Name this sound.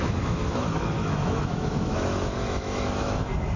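motorcycle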